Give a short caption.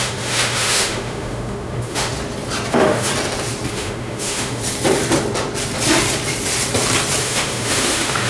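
Packaging being rummaged through inside a tall cardboard box.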